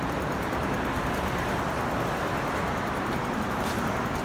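Steady rushing road and traffic noise heard while riding a bicycle along a street.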